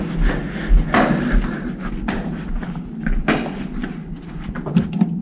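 Footsteps in a broken sandal, clicking and slapping at about one step a second while walking on carpet, with a sharper click near the end.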